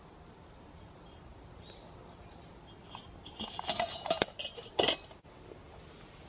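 Stainless steel pot lid clinking and clattering against the pot's rim as it is set back on, a quick run of metallic clinks a little after the middle.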